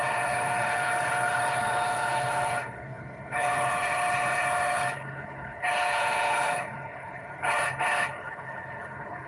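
Horn of a sound-equipped model Canadian Pacific diesel locomotive blowing a multi-note chime: a long blast, a second long blast, a shorter one, then two quick toots near the end. A steady low hum runs underneath.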